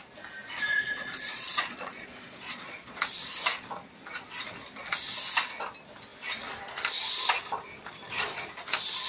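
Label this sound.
wire mesh machine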